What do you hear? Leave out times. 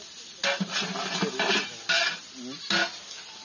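A long metal ladle stirring and scraping through ivy gourd fry in a large metal cooking pot, about ten irregular scrapes, with the vegetables sizzling in oil between strokes.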